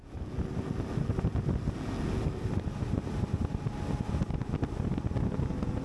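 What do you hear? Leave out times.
Bass boat's outboard motor running at speed, with wind and water rushing past.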